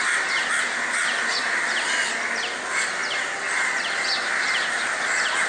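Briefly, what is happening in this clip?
Crows cawing, many calls overlapping in a continuous chorus.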